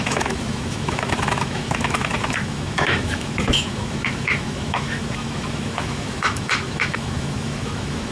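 Scattered light clicks and taps of plastic kitchenware while rice is packed by hand: a plastic rice-ball mold opened and pressed into a plastic lunchbox, and a metal spoon against a bowl. A few sharper clicks come about two and a half seconds in and again around six and a half seconds in.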